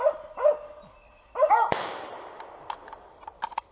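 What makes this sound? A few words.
dogs and gunshots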